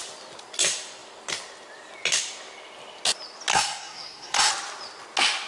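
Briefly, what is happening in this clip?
Small songbird singing in repeated short phrases.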